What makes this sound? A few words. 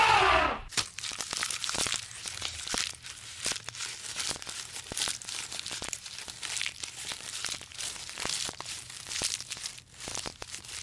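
goat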